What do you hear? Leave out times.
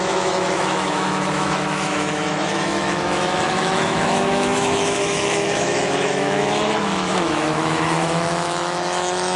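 Several Formula Ford 1600 single-seaters' engines running at race revs, their pitch sliding up and down as the cars brake, shift and accelerate through the corner.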